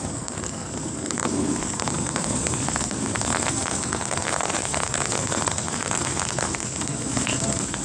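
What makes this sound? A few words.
rain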